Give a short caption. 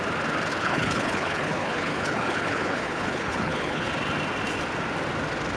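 Executive passenger coaches of the Argo Sindoro train rolling past along a station platform: a steady rumble and rush of wheels on rail with a faint high whine.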